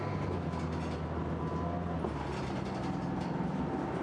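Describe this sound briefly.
Inside a 1997 Neoplan AN440 CNG transit bus under way: the natural-gas engine and drivetrain running, the engine note changing pitch several times as the bus changes speed, over road noise and a steady high whine. Short rattles and knocks from the body come now and then.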